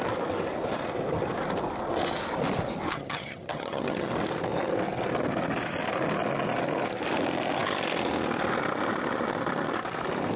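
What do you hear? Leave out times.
Skateboard wheels rolling over brick paving, a continuous gritty rumble, broken now and then by sharp clacks of the board hitting the ground.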